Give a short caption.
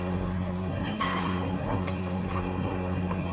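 Steady low drone of a box truck's engine and tyres heard from inside the cab at highway speed, with brief muffled sounds coming and going over it.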